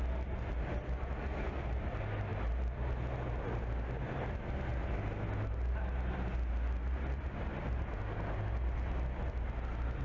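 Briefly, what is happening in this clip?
Steady ambient noise of a large indoor shopping mall: a constant low rumble under a wash of hall noise, with no distinct events.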